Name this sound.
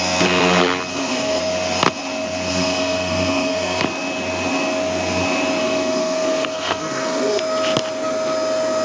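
vacuum cleaner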